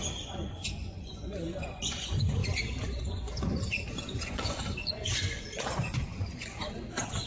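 Badminton hall ambience: sharp racket-on-shuttlecock hits and clicks from the surrounding courts, scattered irregularly, ringing in a large echoing hall, with background voices and a low thump about two and a half seconds in.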